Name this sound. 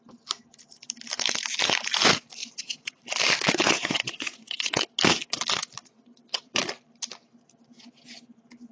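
booster pack wrapper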